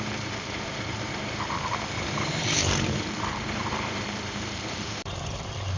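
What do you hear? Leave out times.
Motorcycle engine running steadily on the move, a low even hum under rushing wind noise.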